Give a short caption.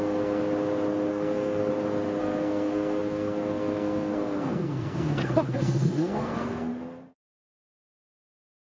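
Jet ski engine running at a steady high pitch while underway.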